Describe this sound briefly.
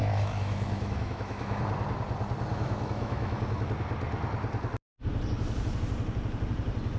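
Motorcycle engine running with a steady low pulsing and road noise.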